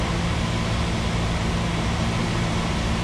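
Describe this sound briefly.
Cessna 172's piston engine and propeller running steadily, heard inside the cabin on final approach to landing.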